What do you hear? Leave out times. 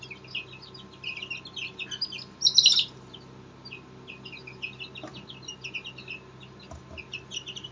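Young aseel chicks peeping and cheeping continuously, many rapid high-pitched calls overlapping.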